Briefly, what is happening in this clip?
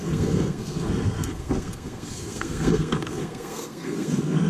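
Rustling handling noise as a landing net is taken up and worked.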